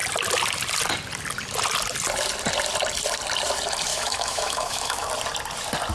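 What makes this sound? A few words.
pouring lentils and water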